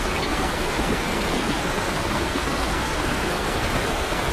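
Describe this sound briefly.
Whitewater river rushing and tumbling over rocks, a steady, dense sound of water.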